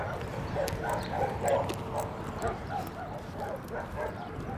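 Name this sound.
dog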